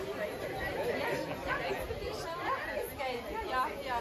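Several people talking at once: the overlapping chatter of a group of guests, with no single voice standing out.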